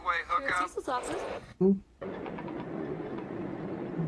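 A voice speaking for about the first second, then a short thump and a brief drop-out. After that a steady low mechanical hum with two held tones runs on.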